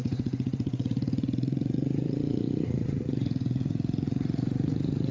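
Motorcycle engine idling steadily close by: an even, low hum with a fast, regular pulse.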